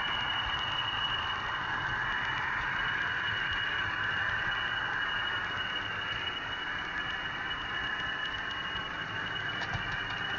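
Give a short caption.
Running noise of a 4mm-scale model train picked up by a small camera riding on the layout: a steady high whine over a rumble of wheels on track.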